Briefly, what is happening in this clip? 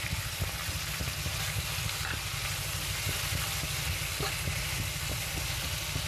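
Pork and fiddlehead ferns sizzling steadily in oil in a frying pan over a high flame. A wooden spatula stirs through them, with small scattered knocks against the pan.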